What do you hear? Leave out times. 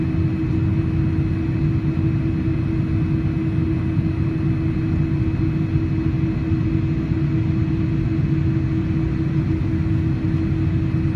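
Boeing 787-9 jet engines at low taxi thrust, heard inside the cabin at a window seat: a steady rushing drone with a low hum.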